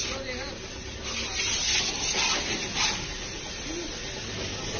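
Car-wash water spray hissing in bursts of about a second each, with faint voices in the background.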